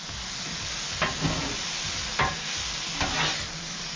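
Sliced peppers, onions and mushrooms sizzling on a Blackstone steel flat-top griddle while two metal spatulas scoop and toss them, with a few sharp scrapes and clacks of steel on the griddle.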